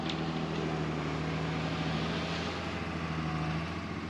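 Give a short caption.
Ford 8000 truck's Caterpillar diesel engine running steadily under a load of corn silage, heard from the cab, with a few light rattles.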